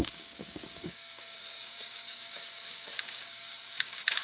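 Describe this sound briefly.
Small battery motors and plastic gears of toy trains whirring as two engines shove head-on against each other.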